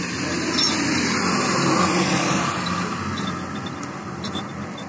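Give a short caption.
A motor vehicle passing by.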